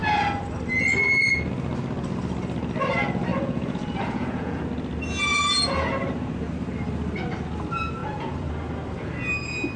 Symphony of a winter to come, Istanbul, Eminönü
The last ferryboat of the day has vehicled the passengers from work back up the bosphorus, leaving the pontoon alone, floating on black water. the wind is harsh and cold, the winter is near, and so the pontoon sings...
18 October 2010